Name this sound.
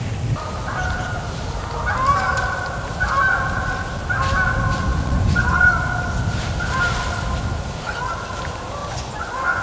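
goose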